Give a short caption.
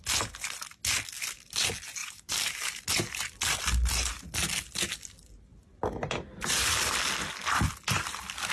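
Hand-made slime and foam-bead ASMR sounds. First, a glossy duck-shaped slime squeezed in the hands gives a dense crackle.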